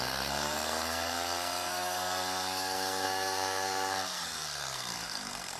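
3D-printed diaphragm air engine with polycarbonate piston, crank and conrod on a dyno power run. It revs up in a rising whine from about 900 rpm to roughly 5,700 rpm within a second or two, holds there steadily, then winds down in pitch as it slows, starting about four seconds in.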